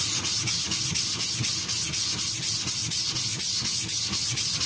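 Carbon-steel nakiri blade ground back and forth on a coarse King 300-grit water stone, a gritty scraping in quick, even strokes of about four a second. The stone is covered in its own mud, which is left on to keep the abrasive particles working as the wide bevel is flattened.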